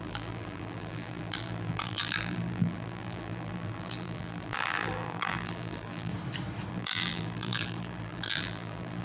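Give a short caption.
Metal spoon clinking and scraping against ceramic plates and a bowl while eating, in irregular sharp clinks.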